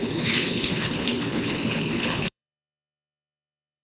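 Semolina-coated fish frying in shallow oil in a pan, a steady faint sizzle; the sound cuts off abruptly about two and a half seconds in, leaving silence.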